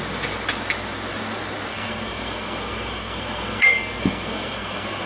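Restaurant dining-room background with a steady hum, a few faint clicks, and one sharp clink of glass or china tableware with a brief ring about four seconds in, followed by a short dull knock.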